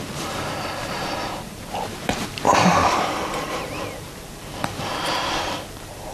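A man breathing through his nose close to the microphone, in long breaths about a second each. There are two sharp clicks, a loud one a little over two seconds in and a fainter one near five seconds.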